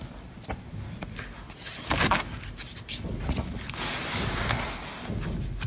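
Drawing strokes on paper: a pencil, conté or charcoal stick scratching and rubbing in short strokes, the loudest a stroke about one and a half seconds in, with a longer stretch of shading around three and a half to four and a half seconds in.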